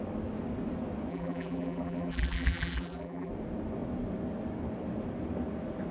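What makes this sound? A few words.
angle grinder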